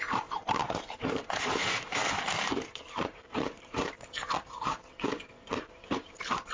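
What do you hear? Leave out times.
Close-miked crunching of flavoured crushed ice being bitten and chewed, a dense run of rapid crunches, with a metal spoon scraping and scooping the ice in the plastic tub at times.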